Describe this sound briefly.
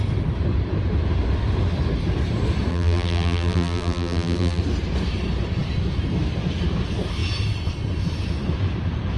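Railroad tank cars of a freight train rolling steadily past: a continuous low rumble of steel wheels on rail, with scattered clicks and clacks as the wheels cross rail joints.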